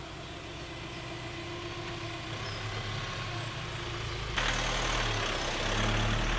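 VW Amarok's 2.0-litre four-cylinder TDI diesel engine running as the camper pickup drives slowly closer, growing louder. About four and a half seconds in the sound turns suddenly nearer and fuller, with tyre noise on cobblestones.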